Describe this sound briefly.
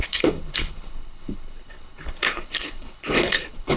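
Rusty antique door lock being worked with its key: irregular metallic clicks and short scrapes as the key turns and the latch moves, catching and sticking from rust.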